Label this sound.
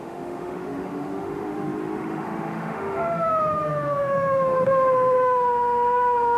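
siren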